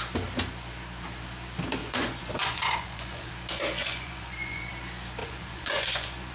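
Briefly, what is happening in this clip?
Kitchen utensils being handled on a counter: scattered clicks and knocks of a plastic bowl, strainer and jug.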